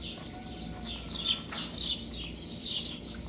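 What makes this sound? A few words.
bird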